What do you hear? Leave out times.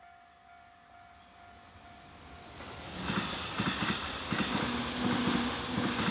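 Japanese level-crossing warning bell ringing in a steady repeated pulse.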